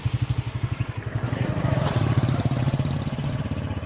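A motorcycle engine running close by with a rapid, even putter. It grows louder toward the middle, then eases off a little.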